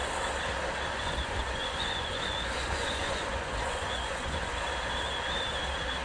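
Steady wind and road noise from riding along a street, with a low buffeting rumble and a thin, wavering high whine that comes and goes.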